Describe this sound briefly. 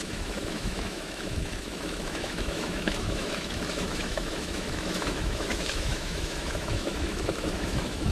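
Wind buffeting the microphone on a moving mountain bike, over the rumble of tyres on a muddy dirt trail, with scattered sharp clicks and rattles from the bike.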